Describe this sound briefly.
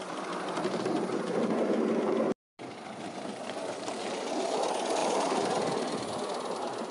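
Small live-steam garden-railway railcar running along the track with a hissing, rattling sound.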